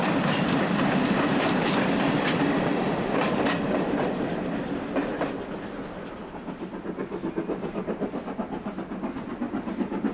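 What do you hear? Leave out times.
Steam-hauled passenger coaches rolling past, wheels clicking over rail joints, fading away.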